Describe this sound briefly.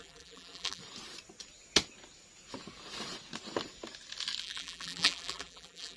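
Machete chopping into the base of a giant swamp taro (palawan) plant to free its corm.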